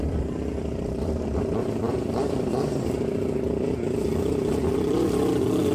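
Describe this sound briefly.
Racing longtail boat engine running.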